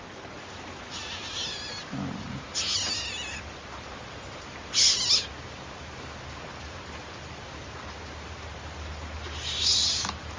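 Coucals give four short, harsh hissing calls spread over several seconds while taking food from the hand, with one dull low knock about one and a half seconds in.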